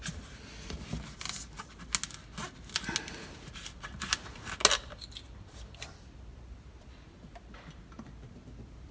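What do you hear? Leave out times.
Plastic motor-oil jugs handled and uncapped, with scattered clicks and rattles.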